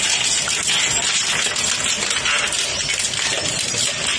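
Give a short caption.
Twin-shaft shredder's toothed steel rotors tearing through scrap steel. A dense, continuous metallic clattering and crunching runs over the machine's steady running.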